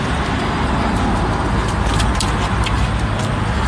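Steady outdoor background rumble and hiss with no voice, with a few faint short clicks about two seconds in.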